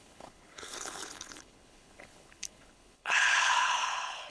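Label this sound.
slurping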